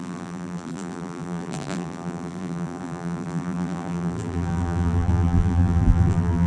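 Wind buffeting the microphone out on the open ice: a low rumble that sets in about three and a half seconds in and grows louder, after a few faint clicks.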